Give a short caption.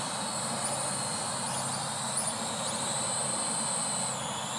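Parrot AR.Drone 2.0 quadcopter's four rotors whining in flight, the high pitch shifting as it manoeuvres.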